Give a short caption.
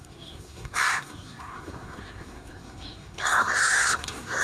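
A flock of house crows cawing: scattered single harsh caws.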